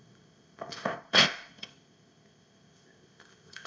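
Clear acrylic stamp block and stamping tools knocking and clattering on a tabletop: a few short knocks about a second in, the loudest just after, then a few light clicks near the end.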